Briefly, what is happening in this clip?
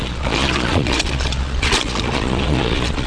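Santa Cruz mountain bike descending a rocky dirt singletrack. Wind rumbles on the camera microphone over the tyres on dirt and the bike's rattle, with frequent sharp knocks as it hits rocks and bumps.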